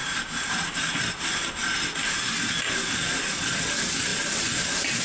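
Hand scouring the bottom of an upturned metal teapot kettle with coal-stove ash: a gritty rubbing in uneven strokes, scrubbing off stove soot.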